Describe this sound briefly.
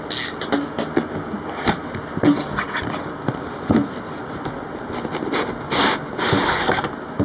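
Hands handling and opening a cardboard graphics-card box: scattered taps, knocks and scrapes of cardboard against itself and the table.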